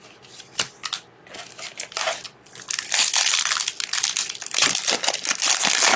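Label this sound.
card pack wrapper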